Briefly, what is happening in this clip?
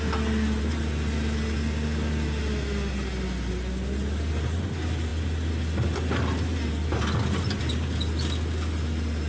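Remote-control toy excavator working.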